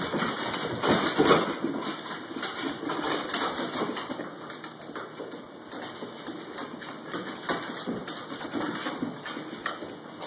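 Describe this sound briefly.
Cavalier King Charles Spaniels' claws clicking and scrabbling on a tiled floor as the dogs wrestle, with scuffling of their bodies.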